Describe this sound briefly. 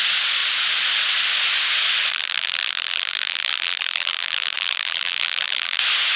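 Massed chatter of a huge flock of common grackles, thousands of calls blending into a steady high hiss.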